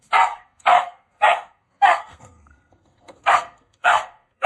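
Australian cattle dog barking in short, sharp barks about every half second: four barks, a pause of about a second, then three more.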